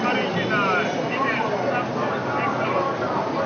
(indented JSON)
{
  "title": "Touba, Senegal - On Illa Touba - Grand Magal",
  "date": "2019-10-17 12:02:00",
  "description": "Sounds of people and vehicles on one of the main roads that runs to the Great Mosque of Touba, during the Grand Magal in October 2019. The Illa Touba was almost completely closed to vehicles to accommodate all of the people that visit the city and walk to the Mosque.",
  "latitude": "14.85",
  "longitude": "-15.88",
  "altitude": "48",
  "timezone": "Africa/Dakar"
}